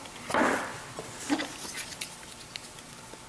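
Small handling noises at a workbench as tape strips are picked up and pressed onto a small gear motor: one sharp click a little under half a second in, then a few faint clicks and rustles.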